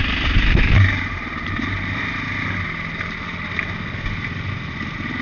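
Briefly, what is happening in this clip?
KTM enduro motorcycle engine running steadily on a rough woodland trail.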